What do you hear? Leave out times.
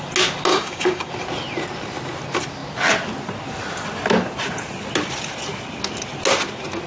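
Cut plastic pop bottles being handled and fitted onto PVC pipe.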